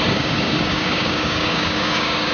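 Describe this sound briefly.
Portable sawmill's 27 hp twin-cylinder Kohler petrol engine running steadily under load as its saw blade cuts through a cypress macrocarpa log.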